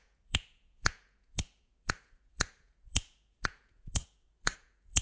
Sound effects > Human sounds and actions
Finger snaps #002
Series of finger snaps Recorded with Tascam Portacapture X6
snap, fingersnap, Finger